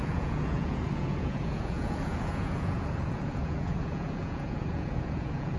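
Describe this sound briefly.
Steady outdoor traffic rumble, an even low-pitched hum with hiss above it.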